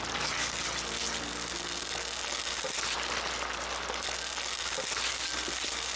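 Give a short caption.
Tuna and pesto sauce frying with a steady sizzle in a nonstick pan, with a wooden spatula scraping and knocking against the pan now and then as it is stirred.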